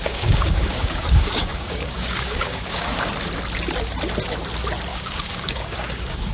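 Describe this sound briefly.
Seaside water and wind noise, a steady wash.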